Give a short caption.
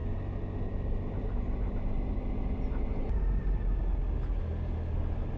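Triumph Tiger Sport's three-cylinder engine running at low, steady revs on the move, with tyre and wind noise over a rough lane surface.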